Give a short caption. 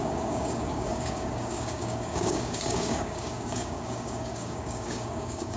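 A steady machine hum with a constant tone, with a few short thuds and slaps of boxing gloves landing during sparring.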